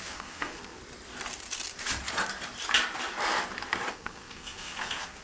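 Handling noise: irregular scraping and rustling as a steel tape measure is drawn out along a metal drywall profile lying on a cardboard-covered floor, in a string of short uneven strokes.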